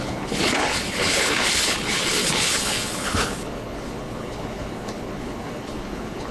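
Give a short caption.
Bakery kitchen work.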